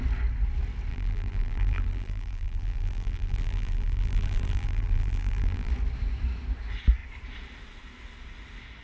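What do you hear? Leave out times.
Wind buffeting the microphone of a camera flying under a paraglider, a low, fluctuating rumble.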